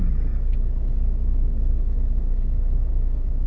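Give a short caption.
Steady low rumble in a Volvo V40's cabin.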